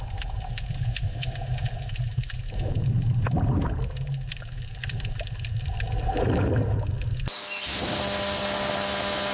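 Underwater ambience: a deep rumble with scattered clicks and bubbling swells. About seven and a half seconds in it cuts to a steady hiss of a high-pressure water jet spraying an oyster shell clean.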